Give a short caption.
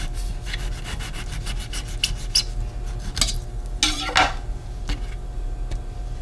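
A serrated knife sawing through a tomato on a wooden cutting board, in repeated short back-and-forth scraping strokes, with a few sharp knocks in between.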